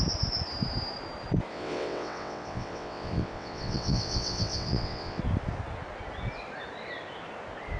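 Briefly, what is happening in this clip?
Muffled low knocks and rumbling, like water and handling noise on an underwater camera.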